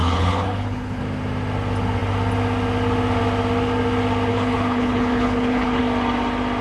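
Tatra trial truck's diesel engine running hard under load as the truck climbs a steep dirt bank; the engine note rises slightly in the first second, then holds at steady high revs.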